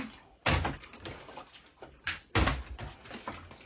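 About four sharp knocks a second or so apart, the thud of a plastic bottle being flipped and landing on a hard surface.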